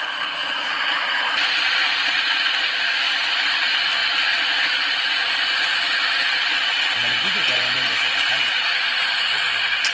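A water pump running steadily as it draws water out of the pond through a suction hose with a mesh strainer, its noise rising a little about one and a half seconds in.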